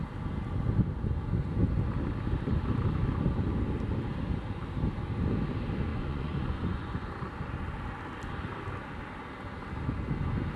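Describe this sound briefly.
Airbus A220-300's Pratt & Whitney PW1500G geared turbofan engines running at taxi thrust as the jet taxis, a steady low rumble with a faint whine above it.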